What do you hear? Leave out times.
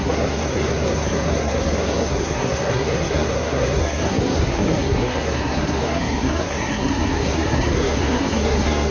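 Refrigeration unit of a Kia Bongo III refrigerator truck running, a steady mechanical drone with a low hum and a fan hiss, heard from inside the insulated cargo box.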